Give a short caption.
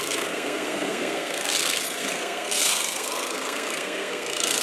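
FAE SCL/EX/VT excavator-mounted stump grinder, its toothed cutting rotor grinding stump wood and soil under load. A dense, steady machine noise whose pitch keeps rising in short glides, broken by frequent sharp cracks of chips and stones being struck.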